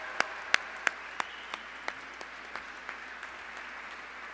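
Audience applauding, with one set of sharp claps close by at about three a second standing out over the crowd. The applause slowly dies away.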